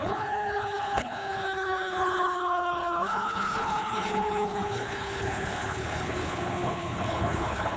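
A fire engine's mechanical siren is spun up twice, about a third of a second in and again about three seconds in. Each time it jumps quickly in pitch and then slowly winds down. A sharp click a little over a second in is the loudest single sound, and the pumper's engine rumbles as it drives past.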